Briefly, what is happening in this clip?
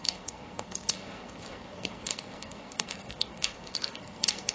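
Plastic wrapping crinkling and rustling.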